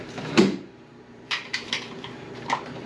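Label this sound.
faucet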